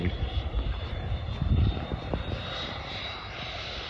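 Thin, steady high whine of a radio-controlled HSD L-39 model jet's electric ducted fan flying at a distance, edging slightly higher near the end, with a brief low rumble about two seconds in.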